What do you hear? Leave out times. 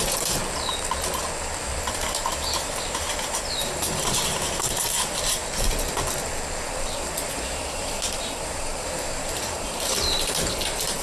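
Budgerigars moving about their wire cage: scattered light clicks and taps, with a few short, high chirps that fall in pitch.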